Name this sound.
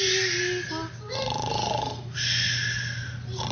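human voice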